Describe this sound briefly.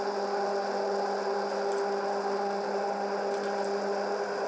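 Electric blender running steadily at one speed with a constant motor hum, whipping a freshly boiled honey sauce.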